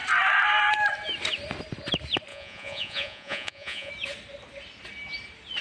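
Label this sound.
rooster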